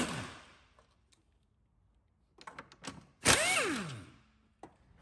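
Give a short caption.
Pneumatic impact wrench undoing 15 mm engine mount bolts in short bursts.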